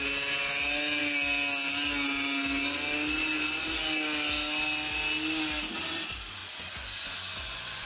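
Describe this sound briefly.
Handheld electric power cutter cutting through a wall-board panel: a loud motor whine with a hiss, wavering slightly in pitch. It makes two long cuts.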